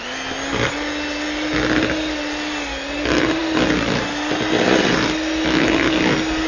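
Electric hand mixer switched on and running at a steady pitch, its beaters breaking up chunks of boiled potato in a bowl with irregular knocks and thuds throughout.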